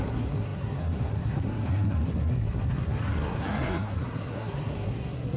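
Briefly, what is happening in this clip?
A VBZ city tram rolling past close by: a steady low rumble of wheels on rails and running gear, with swells of rail noise.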